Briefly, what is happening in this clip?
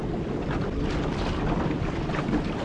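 Wind buffeting the microphone over the steady rush and splash of water along the hull of a small open sailing boat under way.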